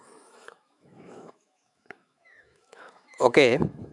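A few seconds of faint, soft breathy noises with one small click about two seconds in, then a man says a short 'okay' near the end.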